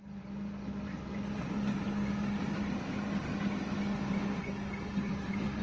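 Caterpillar E180 hydraulic excavator's diesel engine running steadily under work, a constant low hum over a continuous mechanical rumble.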